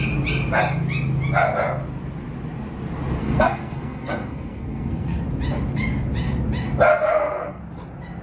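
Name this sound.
dog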